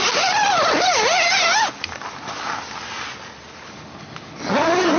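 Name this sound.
zipper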